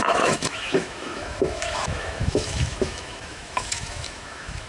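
Stone grinder rubbed back and forth on a flat stone slab (shil-nora), grinding chilli and cumin into paste in quick strokes, several a second, that stop about a second in. After that, only a few faint knocks.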